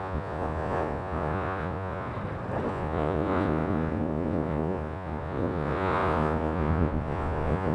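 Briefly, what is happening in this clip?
Waves washing and splashing against the foot of a concrete seawall, with wind buffeting the microphone.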